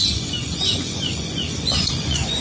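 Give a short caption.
Outdoor ambience.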